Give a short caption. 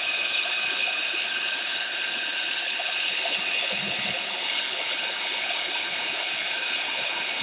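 Handheld craft heat tool blowing hot air in a steady whooshing hiss, drying wet Color Burst watercolour pigment on paper.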